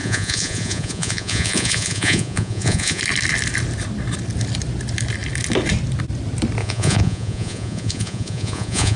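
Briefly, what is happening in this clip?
Fishbowl slime (clear glitter slime full of small fishbowl beads) being pressed and squished by fingers: faint, irregular crackling and popping clicks.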